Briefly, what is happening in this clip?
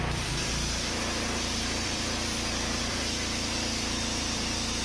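Petrol pressure washer with a 13-horsepower engine running under load while its gun drives water and sand through a wet-blasting attachment, a steady hiss of spray over the engine hum.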